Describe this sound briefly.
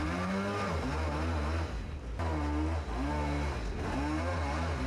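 Supercharged mini jet boat's engine running.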